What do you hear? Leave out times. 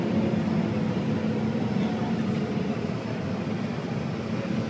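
Inside a BART train car slowing into a station: a steady rumble and hiss of the running gear, growing gradually quieter, with a faint whine that falls slowly in pitch as the train brakes.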